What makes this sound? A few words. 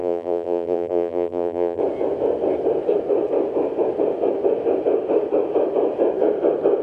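model train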